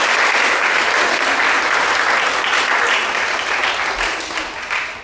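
Audience applauding with dense, steady clapping that dies away over the last second.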